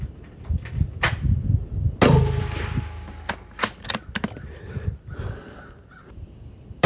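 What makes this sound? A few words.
rifle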